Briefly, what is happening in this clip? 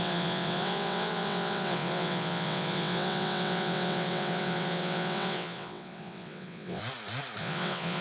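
Two-stroke chainsaw cutting into a beech trunk.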